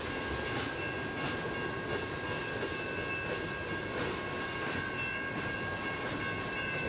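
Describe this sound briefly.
Freight cars rolling past, wheels clacking over the rail joints.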